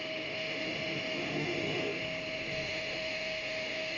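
Scratch-start TIG welding arc from a Tenya NB-200 mini inverter welder, fusing stainless steel: a steady hiss with a constant whine over it.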